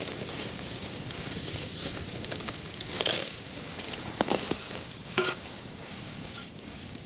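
Ginger plant leaves and stalks rustling and crackling while ginger rhizomes are dug out of the soil, with a few short, louder rustles and snaps around the middle.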